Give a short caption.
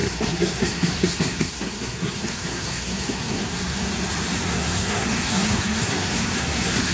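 Cars of a manifest freight train rolling past close by.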